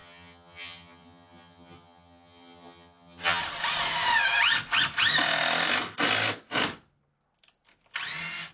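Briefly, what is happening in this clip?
Cordless drill driving screws through a door jamb.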